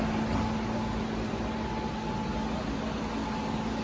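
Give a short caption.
Steady background hum with a constant low tone and a fainter higher one.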